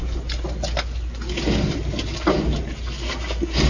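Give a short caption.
A small flock of chickens, hens and a rooster, making low clucking and murmuring calls.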